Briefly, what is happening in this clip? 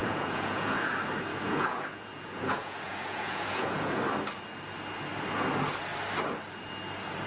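Henry canister vacuum cleaner running, a steady rush of air over its motor's whine.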